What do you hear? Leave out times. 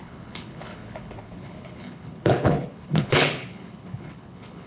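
Plastic bag of rice crinkling and rustling as it is handled.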